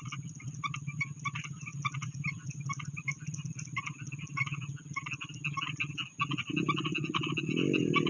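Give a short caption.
Frogs croaking in a rice paddy: a dense chorus of quick, irregular calls over a steady low hum.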